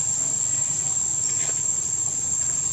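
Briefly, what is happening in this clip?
Steady high-pitched drone of insects, one unbroken tone, over a low outdoor rumble.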